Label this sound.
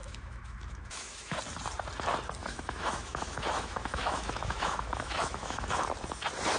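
footsteps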